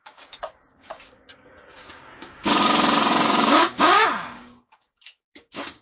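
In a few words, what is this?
impact wrench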